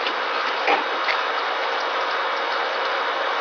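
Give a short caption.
Scattered small taps and clicks as a small monkey moves about its wire cage, over the steady hiss of a security camera's microphone. The taps come singly and in small clusters, about ten in all.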